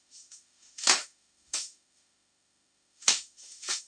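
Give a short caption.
Woven cotton boxer shorts rustling and snapping as they are handled at the waistband and moved about: about ten sharp snaps in irregular groups, with soft rustling between.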